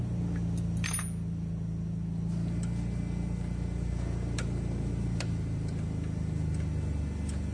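Scattered sharp metallic clicks and clinks of hand tools on engine bolts as the alternator's lock bolts are loosened, the loudest about a second in, over a steady low hum.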